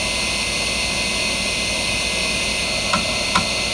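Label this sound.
hard drive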